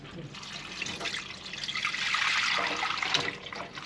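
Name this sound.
pouring water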